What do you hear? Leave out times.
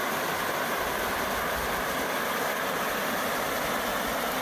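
Small mountain creek running over rocks, a steady rush of water.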